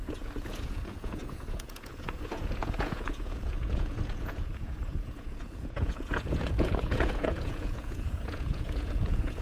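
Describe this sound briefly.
Wind buffeting an action camera's microphone during a mountain-bike descent, with tyres rolling over dirt and rock and short knocks and rattles from the bike hitting bumps.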